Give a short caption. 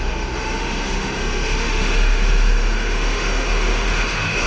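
Go-kart motor running hard around a track, its pitch climbing and falling as the throttle opens and closes through the straights and corners, with a few brief squeals.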